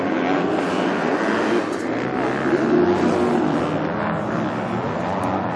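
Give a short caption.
Several motocross bikes racing together on a dirt track, their engines revving up and down through the gears.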